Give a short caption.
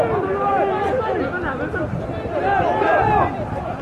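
Many overlapping voices calling out across an outdoor rugby league field, from players and sideline spectators, picked up at a distance.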